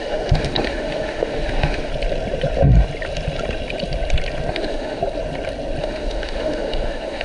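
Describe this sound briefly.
Muffled underwater water noise picked up by a GoPro in its waterproof housing while snorkeling.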